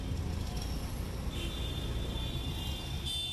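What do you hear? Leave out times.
Dense city traffic heard from a moving auto-rickshaw: a steady low engine rumble with motorcycles around, and vehicle horns tooting several times.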